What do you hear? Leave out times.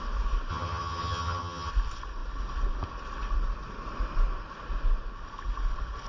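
Seawater surging and washing around a GoPro held at the waterline, with a heavy low rumble from the water against the microphone.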